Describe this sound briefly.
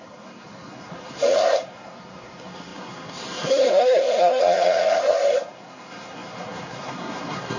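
Small steam locomotive's chime whistle over the steady running noise of the moving train.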